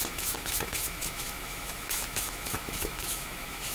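A deck of oracle cards shuffled by hand, a quick, irregular run of soft card clicks.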